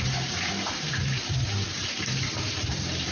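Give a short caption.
Steady, fairly faint hiss of food cooking on the stove, with pasta boiling and catfish frying.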